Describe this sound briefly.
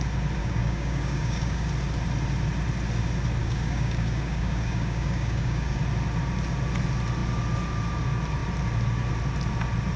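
Fire engine's diesel engine running steadily with its pump feeding the hose line, a constant low rumble.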